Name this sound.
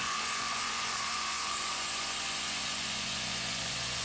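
impact driver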